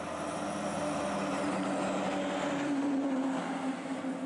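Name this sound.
fire truck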